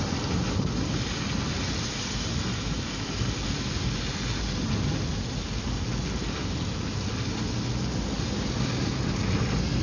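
Steady rushing noise of a car on the move, heard from inside: road and engine rumble with wind noise, unbroken and even throughout.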